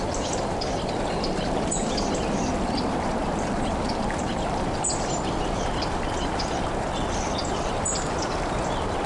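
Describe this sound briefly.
Steady rushing road noise of travelling along the road.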